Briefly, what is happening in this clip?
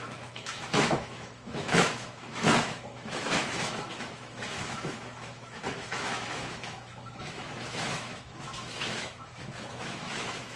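Thin plastic bag rustling and crinkling in irregular bursts as it is pulled off a cardboard box.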